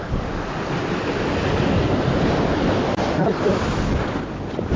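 Ocean surf breaking and washing over a rocky shore. The rush of white water swells over the first few seconds, then eases off near the end.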